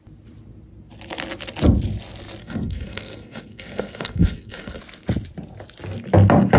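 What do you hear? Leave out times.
Hands squishing and kneading glossy slime, making irregular wet squelches and sharp sticky pops.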